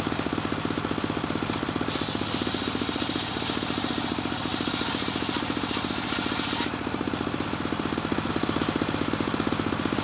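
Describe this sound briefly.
Homemade engine-driven circular-saw sawmill ripping cempaka timber.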